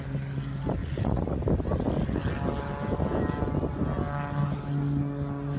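Propeller engine of a smoke-trailing aerobatic plane droning steadily. About half a second in, a rough burst of noise briefly covers it, then the engine note comes back, rich and even.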